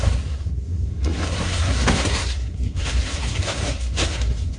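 Clear plastic bags crinkling and rustling in irregular bursts as bagged, coiled catheters are handled, over a steady low hum.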